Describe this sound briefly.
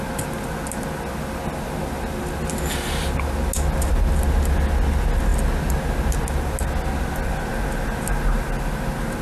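Irregular small metallic clicks and ticks of a dimple pick working the pins of a Yale 2100 dimple lock cylinder under tension.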